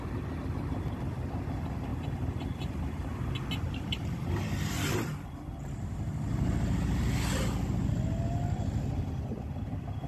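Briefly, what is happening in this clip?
Steady engine and road noise heard from inside a car driving at highway speed, with wind rushing past.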